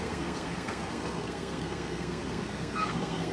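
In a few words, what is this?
car exhaust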